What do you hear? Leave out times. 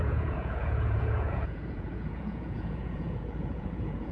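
Tractor engine and machinery running steadily.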